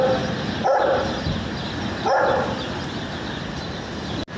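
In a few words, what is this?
dog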